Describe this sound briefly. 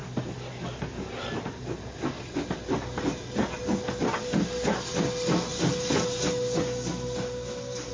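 Steam locomotive working past.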